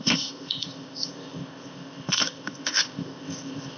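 Small plastic clicks and taps as fingers handle a LEGO minifigure and a small printed tile piece, with a sharp click about a third of a second in and a few more a little over two seconds in.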